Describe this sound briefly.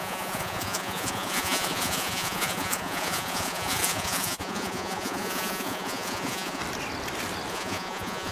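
Steady outdoor background noise with scattered rustles and light clicks of things being handled.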